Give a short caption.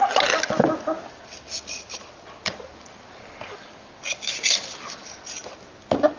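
Domestic hens clucking intermittently, mixed with knife cuts and knocks on a wooden cutting board.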